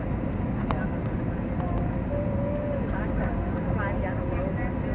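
Steady engine and airflow noise inside the passenger cabin of an Airbus A321 on its descent to land, with a faint steady hum running through it. A sharp click sounds about half a second in.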